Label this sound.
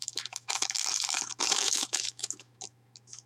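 card pack wrapper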